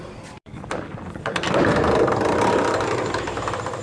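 A sliding glass patio door is unlatched with a few sharp clicks and rolled along its track, giving about two seconds of rattling rumble that fades near the end.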